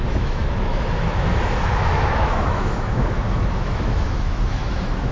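Bicycle riding noise: wind rumbling on the microphone and tyres on the road surface, steady, with a swell of hiss about halfway through.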